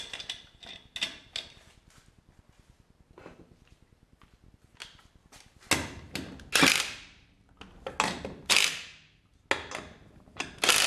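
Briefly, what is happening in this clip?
Lug nuts being run onto the wheel studs of a steel wheel with a hand-held power tool, going round the nuts in a cross pattern.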